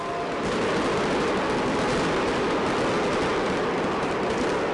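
Monster truck engine running hard at full throttle, very loud, swelling about a second in and easing slightly near the end.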